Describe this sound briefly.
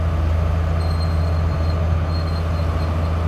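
Heavy diesel earthmoving machinery running with a steady low drone.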